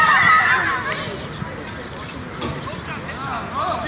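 High-pitched children's voices shouting and calling out during play, loudest in the first second, with more scattered shouts near the end.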